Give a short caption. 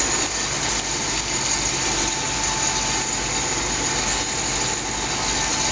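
1943 Volkswagen Schwimmwagen Typ 166's air-cooled flat-four engine running steadily as the amphibious car travels on the water, heard from the driver's seat, with a steady rushing noise over it.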